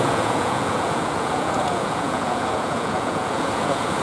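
Steady rush of surf breaking on the beach, mixed with the low running of motor fishing boats' engines as the boats come in through the breakers.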